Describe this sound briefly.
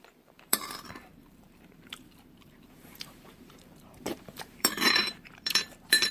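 A metal spoon clinking and scraping against a ceramic bowl while scooping up boiled silkworm pupae, with crunchy chewing. The clinks come in two clusters, after a quiet start.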